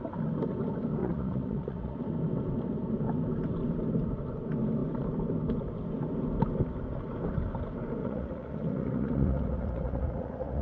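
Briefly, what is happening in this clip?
Muffled underwater ambience picked up by a snorkeling camera: a steady low rush of water with a faint hum and a few small clicks.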